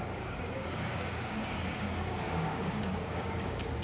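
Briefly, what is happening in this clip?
Steady low hum and rumble of a fast-food restaurant's background noise, with a few faint clicks.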